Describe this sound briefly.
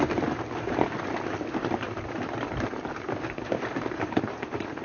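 Heavy rain falling steadily: a dense, even hiss with many individual drops ticking through it.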